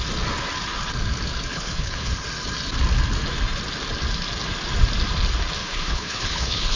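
Butterflied akule (bigeye scad) frying in a pan on a camp stove: a steady sizzle, with low wind rumble on the microphone.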